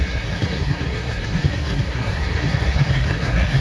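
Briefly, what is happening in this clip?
Freight train cars rolling past on the track, a steady loud low rumble throughout.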